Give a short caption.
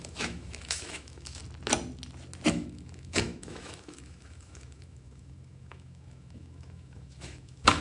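Hands squeezing and stretching a large mass of slime mixed with foam beads: irregular sticky pops and crackles, with two brief lulls.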